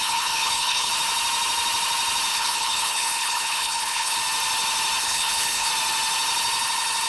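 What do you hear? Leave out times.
Electric stand mixer running at high speed with a steady whine, its balloon whisk whipping egg whites and sugar into meringue.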